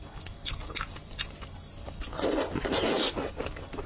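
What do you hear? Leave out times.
Close-miked eating of noodles in spicy broth.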